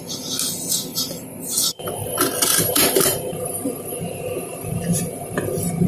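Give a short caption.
Clothes iron sliding over packing tape on a foam tail piece, with soft rubbing and scattered clicks and taps from handling.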